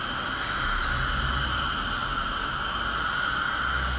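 Steady, even hiss of a dental surgical suction unit running.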